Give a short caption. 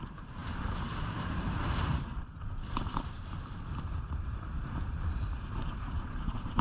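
Wind buffeting the action camera's microphone as a skier glides downhill, with skis hissing and scraping over packed snow.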